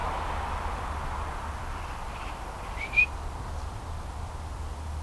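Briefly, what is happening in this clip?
Two short upward-swooping whistles.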